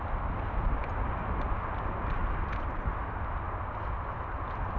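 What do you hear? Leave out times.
Mountain bike rolling along a forest trail over leaves and branches: a steady, noisy rumble with scattered sharp clicks.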